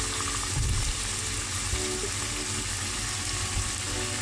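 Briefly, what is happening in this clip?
Baursaki dough pieces deep-frying in hot oil, a steady sizzle.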